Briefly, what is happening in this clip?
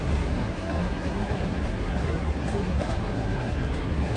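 Freight train rolling past, its wheels clattering over rail joints under a steady low rumble.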